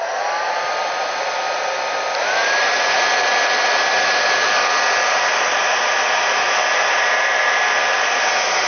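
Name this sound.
hair dryer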